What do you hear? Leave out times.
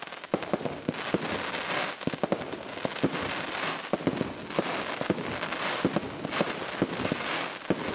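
Professional fireworks display: a continuous barrage of aerial shells and rising stars firing and bursting, with many rapid sharp bangs and pops overlapping, starting abruptly at the outset.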